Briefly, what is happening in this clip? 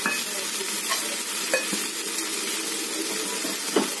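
Eggplant and tomato pieces sizzling steadily as they fry in a metal kadhai, with a few scattered knocks against the pan.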